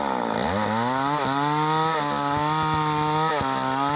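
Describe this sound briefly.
Stihl 038 two-stroke chainsaw ripping a timber beam lengthwise into planks, running at high revs under load. The engine pitch drops and climbs back up several times as the throttle is eased and reopened.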